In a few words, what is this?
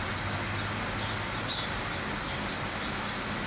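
ambient noise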